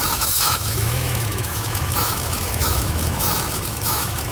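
2013 Hyundai Elantra engine idling while aerosol top-engine cleaner is sprayed into the open throttle body in a series of short hissing bursts, kept small so the engine doesn't stall.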